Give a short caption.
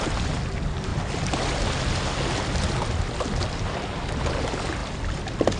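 Open-air hush of wind and lapping water, a steady hiss that swells now and then.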